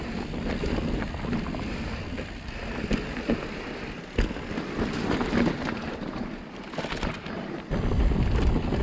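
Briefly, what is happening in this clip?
Mountain bike rolling fast down a dry dirt and gravel trail.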